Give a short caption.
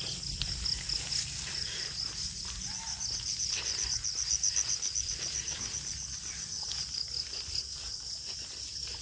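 Insects trilling steadily in a high, pulsing chorus, with footsteps on a concrete road and a low rumble underneath.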